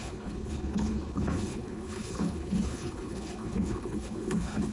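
Utensil stirring a thick butter-and-flour roux in a wok on low heat, with irregular light taps and scrapes against the pan.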